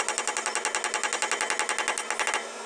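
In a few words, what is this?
power tool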